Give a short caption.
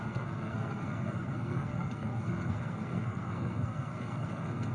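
Steady rumble of a vehicle driving slowly on a gravel road, heard from inside the cabin: low engine and road noise with tyre noise over the gravel.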